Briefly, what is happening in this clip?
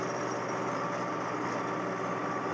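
1985 Belarus 420A tractor's diesel engine running steadily under load, pulling a four-bottom plow through the soil, heard from the operator's seat.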